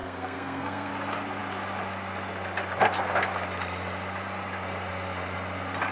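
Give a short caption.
Komatsu hydraulic excavator's diesel engine running with a steady low hum, with scattered knocks and clatter of rock against the steel bucket as it digs and lifts stone.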